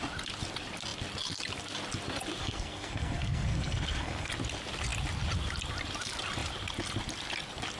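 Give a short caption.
Scattered small clicks and smacks of people eating grilled beef with their fingers: picking meat off bones, chewing and lip smacks.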